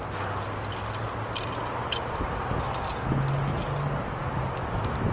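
Climbing hardware, carabiners and cams on a harness gear rack, clinking and jangling in short scattered bursts, over a steady low hum.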